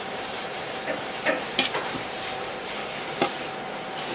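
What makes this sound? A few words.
kitchen knife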